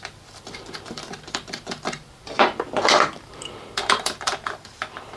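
Irregular small metallic clicks and taps as 10mm nuts are picked up and threaded by hand onto the air box studs, with a short cluster of louder clatters about halfway through.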